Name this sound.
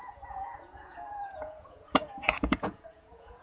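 rooster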